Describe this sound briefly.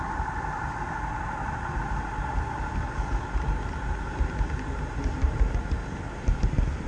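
Model train rolling along its track, heard from a camera riding on the train: a steady rumble of wheels on rails with irregular clicks and knocks, under the murmur of a large exhibition hall.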